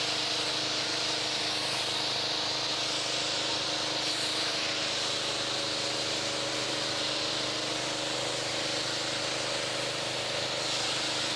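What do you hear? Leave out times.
Pressure washer running steadily while its wand sprays water, a constant motor drone under the hiss of the spray.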